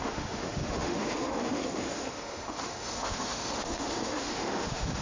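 Steady scraping hiss of snow under a rider sliding down a groomed slope, broken by many small crackles and crunches as the edges cut the packed snow.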